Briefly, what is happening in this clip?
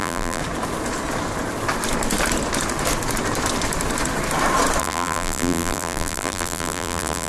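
Lane street ambience heard from a bicycle on the move.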